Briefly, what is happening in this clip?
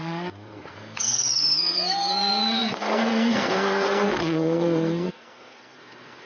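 Rally car engines at full throttle in several separate passes, the pitch climbing and dropping sharply with upshifts and lifts off the throttle, along with tyre noise on snow. The first pass is a Subaru Impreza STI rally car.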